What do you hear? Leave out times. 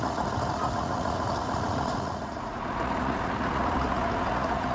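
John Deere tractor's diesel engine running steadily.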